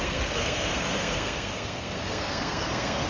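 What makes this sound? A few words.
ambient noise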